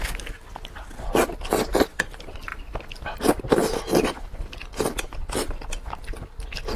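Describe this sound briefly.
Close-miked eating of stewed fish head: a man chewing and smacking his lips while sucking meat off the bones, a dense, irregular run of short clicks and smacks.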